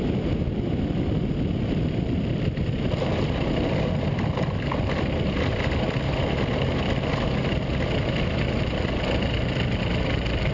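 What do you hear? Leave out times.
Rotax 503 two-cylinder two-stroke engine of a Quicksilver GT400 ultralight running at low power with wind rushing past on the approach and landing.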